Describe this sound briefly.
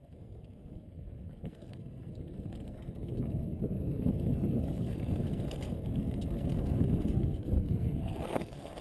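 Mountain bike rolling fast downhill on a dirt trail: wind rumbling on a helmet-mounted camera microphone, with tyre noise and rattling from the bike.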